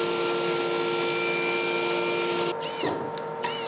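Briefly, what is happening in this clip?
Table saw running as a board is fed through the blade: a steady whine with cutting hiss.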